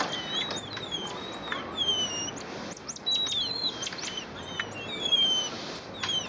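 Emperor tamarins giving many short, high-pitched chirps and sliding whistles, overlapping one another throughout, while they feed. A few sharp clicks come in among the calls.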